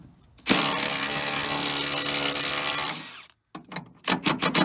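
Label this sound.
impact driver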